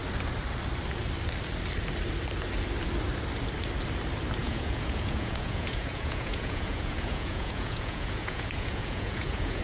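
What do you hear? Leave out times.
Steady rain falling: an even hiss with occasional sharper clicks of single drops.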